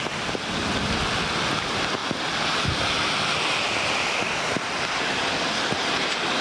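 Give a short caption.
Heavy downpour: a steady hiss of rain, with gusts of wind now and then rumbling on the microphone.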